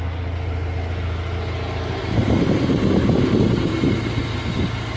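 Volkswagen Jetta Mk3 2.0 four-cylinder engine idling, a steady low hum, with both radiator fans spinning. The fans and their newly fitted linking belt are not noisy. A louder rushing noise swells for about two seconds midway.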